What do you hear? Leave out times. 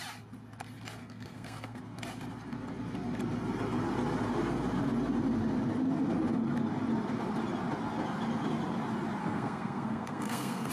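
Corded electric hand drill running under load as it bores holes into a hardwood knife-handle scale.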